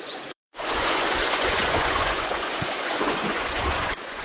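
Creek water flowing in a steady rush, close to the microphone. The sound drops out for a moment about half a second in, then the rush comes in and eases off near the end.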